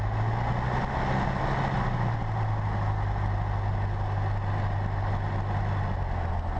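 Light aircraft's engine and propeller heard from inside the cabin, a steady low drone while taxiing.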